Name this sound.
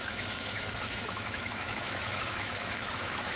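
frying oil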